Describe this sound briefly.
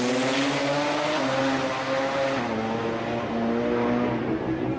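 Drag-racing car's engine running hard through a quarter-mile pass. It starts abruptly, holds a steady pitch.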